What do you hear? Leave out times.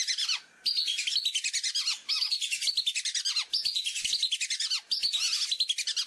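Whistling duck calls played as a lure sound.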